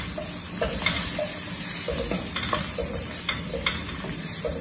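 Potato chunks frying in hot oil and spices in a wok, sizzling steadily, while a spatula stirs them, knocking and scraping against the pan every second or so.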